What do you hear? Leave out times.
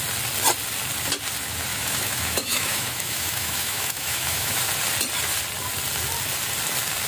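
Fiddlehead ferns and dried shrimp sizzling in a wok as a spatula stirs and tosses them in a stir-fry, with a steady hiss and irregular clacks and scrapes of the spatula against the pan.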